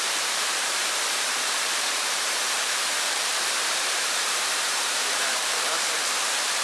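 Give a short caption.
A small waterfall and stream rushing steadily: an even, unbroken hiss of falling water.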